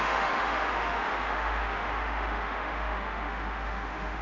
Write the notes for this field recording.
Mériadeck is the “post-apocalyptic” concrete district of Bordeaux. It was built in the 1960’s, wiping out a former working-class neighborhood that had become unhealthy.